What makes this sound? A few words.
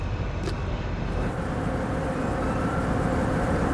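footsteps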